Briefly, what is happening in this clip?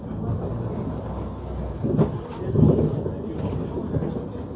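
Cabin sound of a 2017 Hyundai New Super Aerocity high-floor city bus moving off: low engine drone and body rattle.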